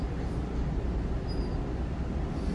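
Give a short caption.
Pittsburgh Red Line light-rail car running, heard from inside the car as it crosses a steel truss bridge: a steady low running noise.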